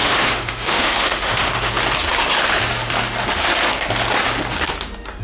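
Newspaper wrapping and a plastic snack bag rustling and crinkling as they are handled, in uneven spells of louder and softer rustling.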